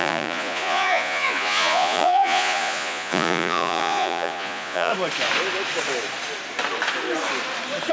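Spectators' overlapping shouts and chatter echoing in an ice rink during a youth hockey game, with a few sudden knocks from play on the ice.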